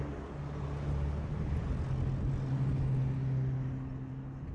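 A motor vehicle running nearby: a steady low engine hum over road noise, its pitch dropping a little about two seconds in and fading near the end.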